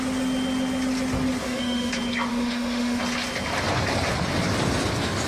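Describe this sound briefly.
IVECO tipper truck running with a steady tone as its bed tips up, with a few clicks.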